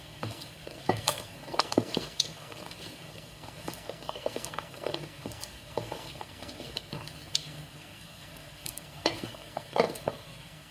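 Wooden spatula stirring caramel popcorn in a stainless steel bowl: popcorn rustling with irregular clicks and knocks of the spatula against the metal, loudest about one and a half seconds in and again near the end.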